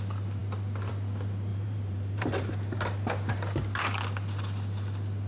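Plastic blister-card packs of Hot Wheels cars clicking and crackling as they are pulled out of the shipping case: a cluster of short, sharp clicks in the middle, over a steady low hum.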